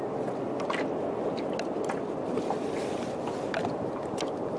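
Steady wash of sea water and wind around a plastic sit-on-top kayak riding at anchor, with a few light clicks and knocks scattered through it.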